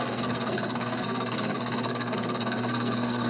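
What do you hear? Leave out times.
Homemade wooden milling machine's spindle running slowly while an end mill plunges into steel, a steady mechanical hum with the grinding of the cut. The machine vibrates heavily under the cut.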